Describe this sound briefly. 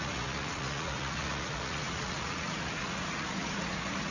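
Water from a floor-standing glass-panel waterfall fountain sheeting down the glass and falling into its pebble-filled reservoir: a steady, even rush of running water. A steady low hum runs underneath.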